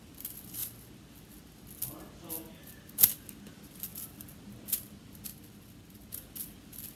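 Small plastic fidget toys being handled: faint, irregular clicks and taps, with one sharper click about halfway through.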